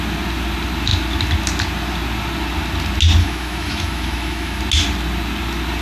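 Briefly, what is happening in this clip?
Hard plastic parts of a Transformers Combiner Wars Streetwise figure clicking and snapping as they are handled and pressed together: four sharp clicks spread unevenly, with a few fainter taps between.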